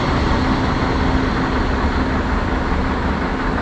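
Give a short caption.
Czech Railways class 471 electric multiple unit running along the line with a steady hum and rail noise.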